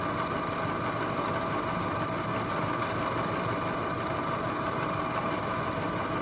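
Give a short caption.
Milling machine spindle running with a corner-rounding cutter cutting a radius along the edge of a metal block: a steady, even machine whine with ongoing cutting noise.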